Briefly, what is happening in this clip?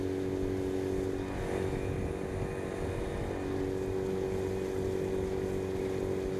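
Yamaha four-stroke outboard motor running steadily at speed, pushing an inflatable boat, over the rush of wind and water.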